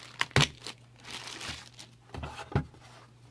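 Clear plastic wrapping bag crinkling as it is pulled off a hard drive dock. Two sharp knocks come about half a second in and about two and a half seconds in.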